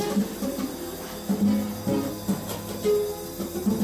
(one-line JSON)
{"title": "Gelegenheiten, rupp et al. am 20.03.2009", "latitude": "52.48", "longitude": "13.44", "altitude": "43", "timezone": "GMT+1"}